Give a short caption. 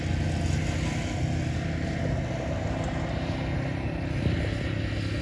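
Steady low drone of an engine running somewhere off.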